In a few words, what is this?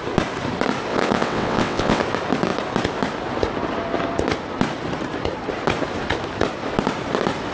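fireworks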